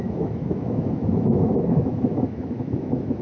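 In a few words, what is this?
thunder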